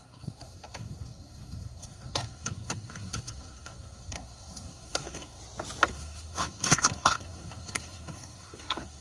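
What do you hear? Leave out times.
Plastic dash trim of a 2006 Ford Focus clicking and knocking as it is pried at with a screwdriver and worked loose from around the radio.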